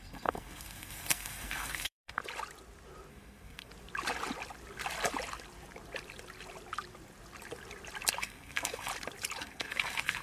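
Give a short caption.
Muddy water dripping and pattering from a tipped woven basket into a plastic bucket.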